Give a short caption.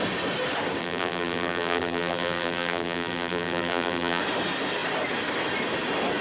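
Freight train cars rolling past on the rails: a steady, even rumble of steel wheels on track, with faint high wheel squeals now and then.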